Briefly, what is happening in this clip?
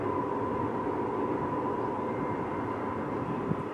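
Double-stack container cars of a freight train rolling past: a steady rumble of wheels on rail, with a thin steady whine running through it and a few sharp knocks.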